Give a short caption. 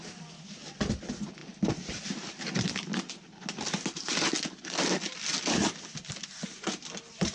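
Cardboard box and plastic bubble wrap being handled and pulled apart: irregular crinkling and rustling with many short, sharp crackles.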